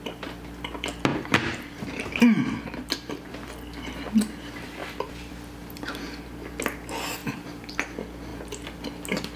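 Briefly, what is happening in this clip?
Eating sounds: a metal fork clicking and scraping against a plastic takeout tray, with chewing of a mouthful of lamb saag, in many short irregular clicks over a steady low hum.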